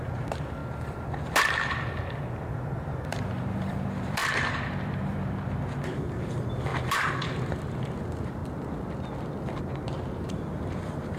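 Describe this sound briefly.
Softball bat hitting tossed softballs in batting practice.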